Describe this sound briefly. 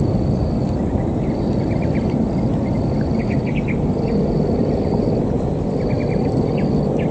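Outdoor ambience.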